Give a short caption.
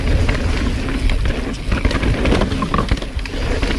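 Mountain bike descending a rough trail: a steady low rumble of tyres over rocks and roots, with many irregular knocks and rattles from the bike.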